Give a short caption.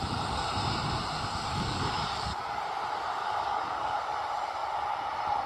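Jet engines of a WestJet Boeing 737 taxiing on the runway: a steady jet drone.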